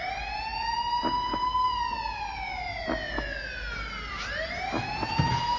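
Emergency vehicle siren wailing: its pitch rises over about two seconds, falls slowly, then starts rising again about four seconds in. A few faint knocks sound over it.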